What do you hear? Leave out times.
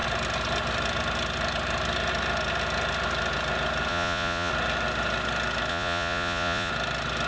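Vibratory plow's engine running steadily, with several held steady tones and no change in level, while the plow pulls irrigation pipe and wire underground.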